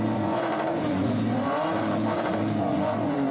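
Engines of demolition-derby minivans revving hard, their pitch rising and falling over and over, with more than one engine heard at once.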